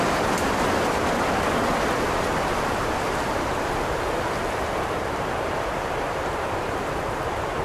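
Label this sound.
wind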